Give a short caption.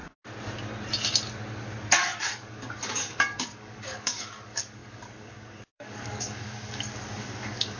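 A metal spatula clinking and scraping in a kadhai while oil sizzles, in several short clips cut together, with a steady low hum underneath.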